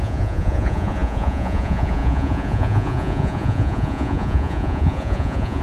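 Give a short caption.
Heavy diesel earthmoving machinery engine running steadily, with faint light clicks and clatter over the engine hum.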